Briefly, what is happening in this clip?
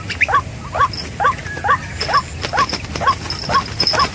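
White-breasted waterhen (ruak-ruak) calling.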